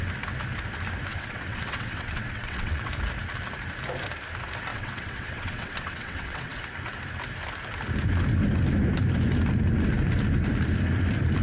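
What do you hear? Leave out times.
Heavy rain falling steadily over the city.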